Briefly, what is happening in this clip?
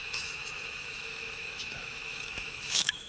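Steady high-pitched insect chorus, a constant shrill drone with two pitches.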